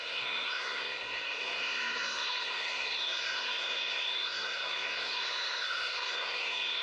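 Electric rotary buffer running at about 600 rpm, its foam pad working buffing compound into a car hood's paint. It makes a steady whine of several tones that wavers slightly in pitch as the pad moves.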